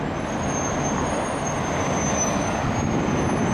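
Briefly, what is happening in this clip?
City street traffic, with a 2012 KME pumper fire engine driving past without its siren among the passing cars. Its diesel engine runs under the steady road noise.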